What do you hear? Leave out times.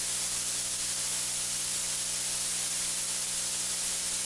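Steady faint hiss with a low electrical hum underneath: an audio line's noise floor with no other sound.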